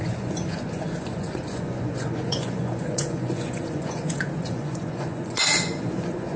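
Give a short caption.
A metal fork scraping and tapping on a ceramic plate during a meal: scattered light clicks.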